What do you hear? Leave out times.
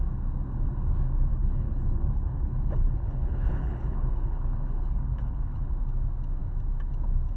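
Car cabin noise while driving slowly: a steady low rumble of engine and road heard from inside the car.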